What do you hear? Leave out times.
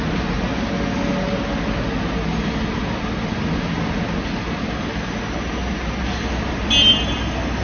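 Steady low rumble of idling vehicle engines and street traffic.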